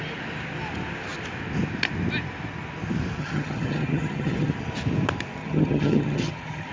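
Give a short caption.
Baseball smacking into leather gloves as pitches are thrown and caught.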